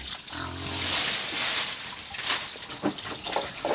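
Spice seeds dry-toasting in a hot metal wok over a wood fire, with a hiss and scattered sharp crackles and pops. A short low hum sounds about half a second in.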